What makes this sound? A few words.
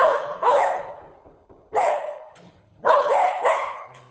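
dog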